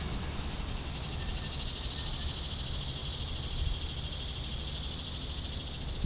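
Steady high-pitched drone of insects, a little stronger in the middle, over a low steady rumble.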